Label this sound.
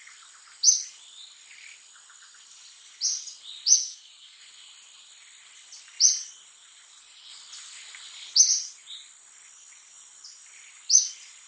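bird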